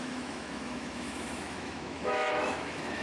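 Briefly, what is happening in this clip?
The multi-chime air horn of a GE C40-8W locomotive sounding for a grade crossing.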